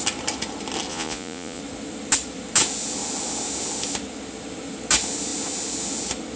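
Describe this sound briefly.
TIG220P AC/DC inverter TIG welder running with a steady hum.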